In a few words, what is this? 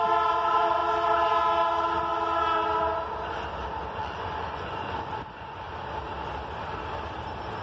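train horn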